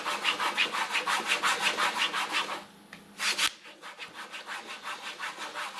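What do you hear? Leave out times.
A coin rubbed rapidly back and forth on a leather strop charged with GOI polishing paste.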